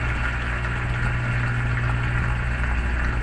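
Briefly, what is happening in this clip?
Arena audience applauding, heard through a TV speaker, with a steady electrical hum underneath.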